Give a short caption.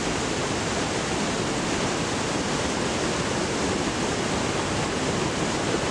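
Steady, loud rush of the Rhine Falls, a broad river waterfall, its white water pouring over rocks without a break.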